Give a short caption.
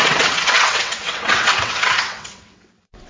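A sheet of paper crumpled in a fist.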